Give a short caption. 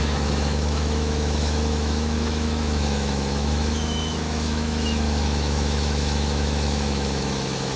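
Samsung SE350LC-2 excavator's replacement diesel engine running without an engine cover. Its note dips and recovers several times as the hydraulics take load.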